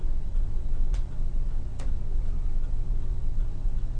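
Two sharp ticks about a second apart as a pencil point touches down against the edge of a plastic drafting template on paper, over a steady low hum.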